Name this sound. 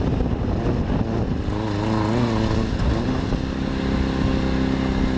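buggy engine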